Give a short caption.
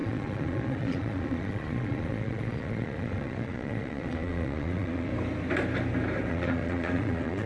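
Narrowboat diesel engine running steadily under way, a low, even drone.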